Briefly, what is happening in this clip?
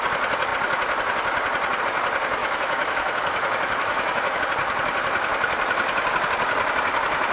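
An engine running steadily, a fast even chatter that does not change or pause.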